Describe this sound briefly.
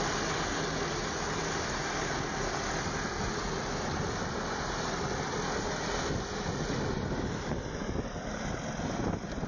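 Zetor 7011 tractor's four-cylinder diesel engine running steadily while it drives a 2 m grass mower through tall grass, slowly growing fainter as the tractor moves away.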